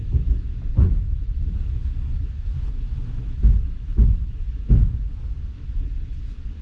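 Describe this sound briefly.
Low rumble inside a passenger train carriage as the train comes to a stop at a station.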